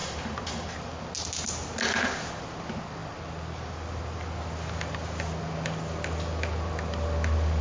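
Playing cards and pieces handled on a Clue game board: a sharp click at the start, a quick cluster of clicks and a rustle about one and a half seconds in, then scattered light ticks. Under them runs a low hum that swells toward the end.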